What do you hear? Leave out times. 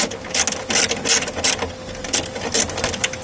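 Sharp clicks of a hand tool undoing a 7 mm bolt that holds a Saturn S-Series instrument cluster.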